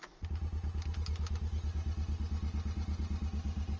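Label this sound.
engine starter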